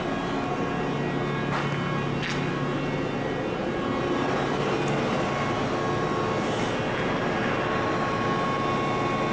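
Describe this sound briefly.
Mori Seiki NL3000MC CNC lathe running, giving a steady machine hum of motors, pumps and fans made of many held tones, with a few brief swells of hiss.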